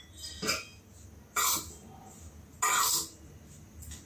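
Steel spoon scraping around a steel bowl of dry ground peanut powder as it is stirred: a few short separate scrapes, the loudest about three seconds in.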